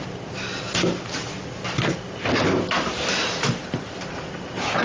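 Sharp knocks and thumps, roughly one a second, with scuffling between them, as people move and bump about on a hard kitchen floor; the loudest cluster of knocks comes near the end.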